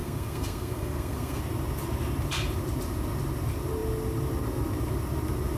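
Kiln-dried logs burning hard in a closed wood-burning stove: a steady low rumble from the fire, with a few sharp crackles, the loudest a little under two and a half seconds in.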